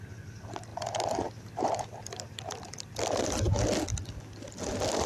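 Irregular crunching and rustling of footsteps in dry leaf litter, with a longer, louder rustle about four and a half seconds in.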